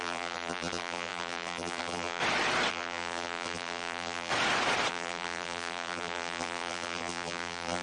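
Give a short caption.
Heavy rain falling steadily on a corrugated metal roof and concrete-block walls, with runoff streaming off the roof edge.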